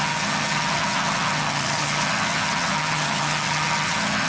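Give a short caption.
The small air-cooled gasoline engine of a Scorpion 900 mini excavator running steadily under load while the backhoe digs.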